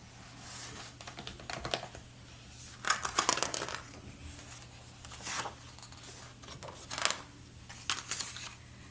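Pages of a large hardcover picture book being turned by hand: a handful of short paper rustles and small handling clicks, the loudest about three seconds in.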